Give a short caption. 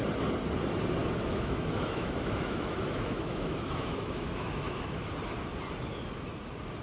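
Old electric commuter train rolling along the platform.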